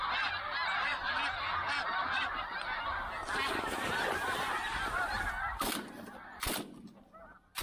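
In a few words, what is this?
snow goose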